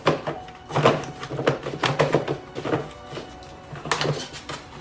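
Hard plastic air-box parts of a motorcycle knocking and clattering as they are worked into place by hand: a run of irregular knocks and scrapes.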